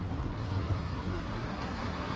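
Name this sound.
traffic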